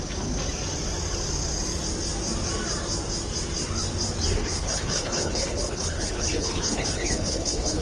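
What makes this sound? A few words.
budgerigar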